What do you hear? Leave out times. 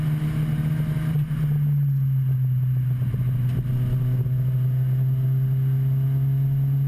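1986 Volvo 245 race car's engine under power, heard loud from inside the cabin.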